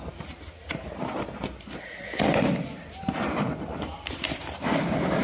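Cardboard earbuds box being handled and opened by hand: light scrapes and small clicks, with a sharper tap about two and a half seconds in.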